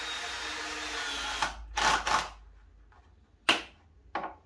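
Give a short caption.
Cordless drill-driver driving screws into wooden boards.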